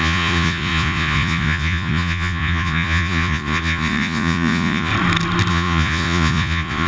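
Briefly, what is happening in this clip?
Racing car engine revving hard.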